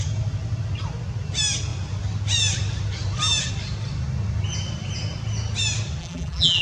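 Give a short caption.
A string of about nine short, high-pitched animal squeals or squawks, each falling in pitch.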